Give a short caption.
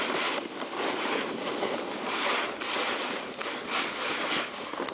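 Snowboard sliding and scraping over packed snow at speed: a continuous loud rough hiss that rises and falls in loudness, broken by many short rattling scrapes.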